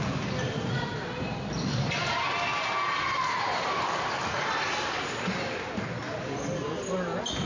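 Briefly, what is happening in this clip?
Basketball game in a gym: the ball dribbling and bouncing on the hardwood floor, with sneakers squeaking and players and spectators calling out, all echoing in the large hall.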